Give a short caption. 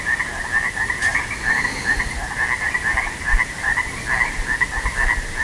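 A chorus of frogs croaking: many short calls overlapping in a dense, steady stream.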